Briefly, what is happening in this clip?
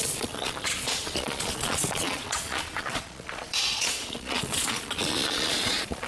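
Close-miked eating sounds: wet chewing and lip-smacking as handfuls of spicy pork and rice are stuffed into the mouth. Fingers squish and scrape the food off a foil-covered table, making irregular clicks and rustles.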